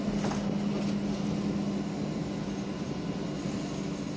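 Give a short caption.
MAN 18.240 single-deck bus heard from inside the cabin while driving: its six-cylinder diesel engine and automatic gearbox pulling, the engine note rising and falling as it works through the gears.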